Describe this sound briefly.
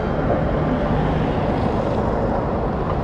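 Street traffic noise of motorbikes and cars passing at a roundabout.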